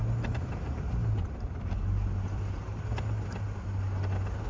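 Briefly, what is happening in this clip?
Tow truck's engine running at low speed while reversing with a shed trailer in tow, with a few scattered knocks.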